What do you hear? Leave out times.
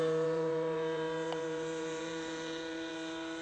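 Engine and propeller of a radio-controlled scale model PT-19 airplane climbing out just after takeoff.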